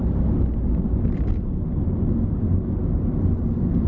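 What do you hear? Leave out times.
Steady low rumble of engine and road noise from a vehicle moving through slow, heavy traffic.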